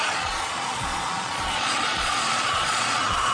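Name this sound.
hair dryer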